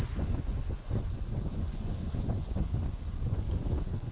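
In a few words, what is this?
wind noise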